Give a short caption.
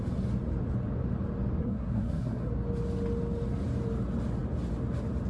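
Shinkansen bullet train heard from inside the passenger cabin: a steady low running rumble as it moves slowly, nearly stopped, with a few faint brief tones now and then.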